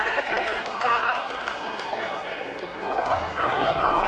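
Indistinct speech over steady background noise.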